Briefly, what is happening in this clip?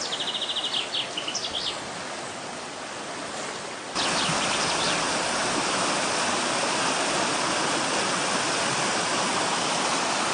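Muddy stream in flood after heavy storm rain, rushing fast and churning over rapids in a steady roar of water.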